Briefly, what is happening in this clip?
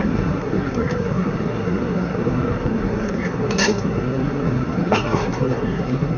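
A steady mechanical hum throughout.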